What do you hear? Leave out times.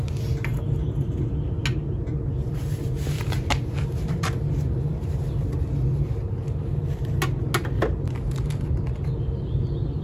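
Scattered light clicks and taps from handling a motorcycle's oil dipstick, a plastic oil bottle and a funnel at the oil fill port, over a steady low rumble.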